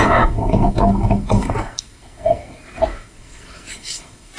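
Handling noise as the camera is moved and set down: rustling and light clicks in the first couple of seconds, then a few faint taps.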